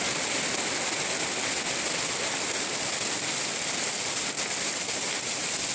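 Heavy hail and rain pelting down, a steady, dense hiss.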